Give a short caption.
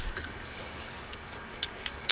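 Close-miked eating sounds from a mukbang of spicy steamed blue crab: scattered small wet clicks of chewing and chopsticks.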